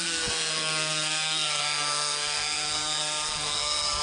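Handheld angle grinder with a cutting disc running and slicing lengthwise along a PVC pipe: a steady, high-pitched whine over rough cutting noise.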